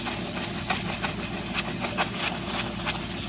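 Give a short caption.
400-grit sandpaper scrubbed back and forth by hand over a small sheet of sterling silver, a steady dry rubbing made of many quick scratchy strokes, to clean the metal surface. A low steady hum runs underneath.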